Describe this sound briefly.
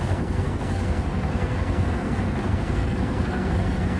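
ATV engine running hard while churning through deep muddy water, with splashing.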